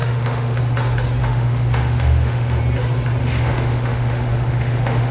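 A utensil clicking and scraping irregularly against a frying pan as a thickening sauce is stirred, over a steady low hum.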